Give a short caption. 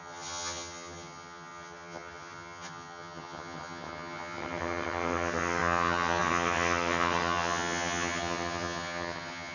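A vehicle passing by unseen.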